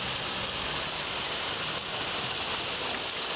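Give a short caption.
Wind buffeting the camera microphone while riding.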